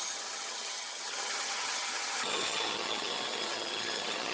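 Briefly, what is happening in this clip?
Table saw running and cutting red oak and walnut boards: a steady motor whine with the blade's cutting noise.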